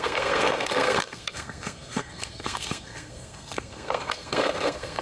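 A plastic bottle and dry fishing bait being handled. A rustling rush runs for about the first second and stops abruptly, followed by scattered sharp clicks and taps of plastic.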